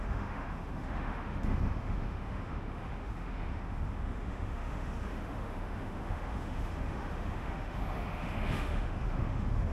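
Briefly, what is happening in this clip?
Wind rushing over the microphone while cycling, a steady low rumble with no letup.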